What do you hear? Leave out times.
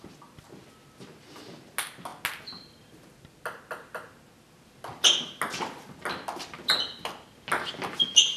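Table tennis rally.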